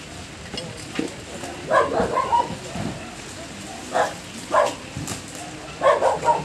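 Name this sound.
dog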